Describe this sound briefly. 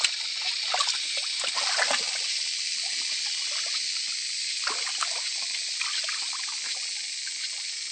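Shallow stream water trickling and sloshing as hands grope and splash through it, with irregular small splashes, over a steady high-pitched background hiss.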